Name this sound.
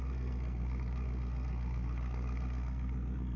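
car engine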